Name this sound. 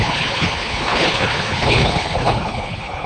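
passenger train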